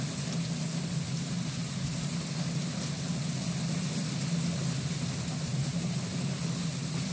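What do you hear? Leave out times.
Heavy hailstorm: a dense, steady rush of hailstones striking the ground and roofs.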